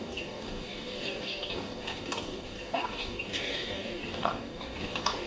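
Brewed coffee pouring from a French press into a ceramic mug: a faint, thin trickle of liquid with a few small drip ticks.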